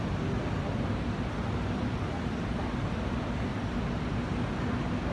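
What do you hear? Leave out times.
Steady background noise of a busy billiards hall: an even hum with voices murmuring indistinctly.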